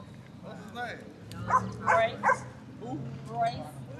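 A small poodle barking three times in quick succession, short sharp barks about half a second apart, over faint background voices.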